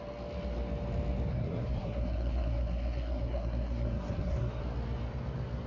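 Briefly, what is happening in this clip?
GE PTAC packaged terminal air conditioner running after startup, its fan blowing steadily.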